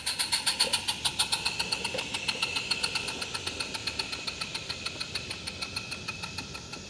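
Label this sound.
steam locomotive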